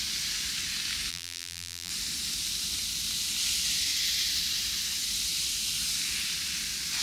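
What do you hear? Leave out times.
Soapy foam being wiped with a wad of cloth close to the microphone.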